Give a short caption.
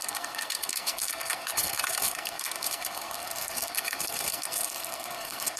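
Tins and food packets being handled and moved on a kitchen cupboard shelf: many small clicks and knocks with packaging rustling.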